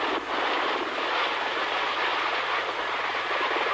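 V-22 Osprey tiltrotor flying slowly in helicopter mode, its Allison T406 turboshaft engines and 38-foot proprotors running: a steady, loud rotor and turbine noise with a fast, even chop from the blades.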